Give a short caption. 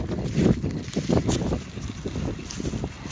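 Gusty wind buffeting the microphone, surging and easing unevenly, with a few brief knocks.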